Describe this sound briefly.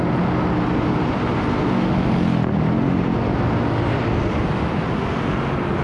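Motorcycle engine running under way, with wind noise over the microphone.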